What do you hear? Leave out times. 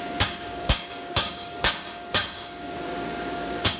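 Hammer striking a handled punch into red-hot steel on an anvil, punching a hole through the box jaw of a pair of blacksmith tongs, in runs of several quick blows with pauses between. A steady hum runs underneath.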